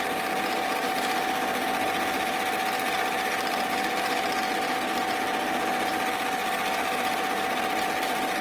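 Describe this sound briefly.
Super 8 film projector running steadily: an even mechanical whirr with a constant tone.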